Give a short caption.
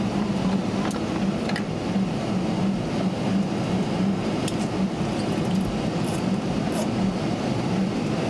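Steady flight-deck noise of a Boeing 747-400 taxiing in rain: a constant low hum over an even rush, with a few light ticks.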